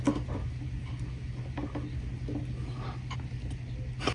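A wood screw being driven by hand with a screwdriver through a plastic broom head's socket into a wooden handle, giving small, irregular creaks and clicks as it turns. A steady low hum runs underneath, and a sharper click comes near the end.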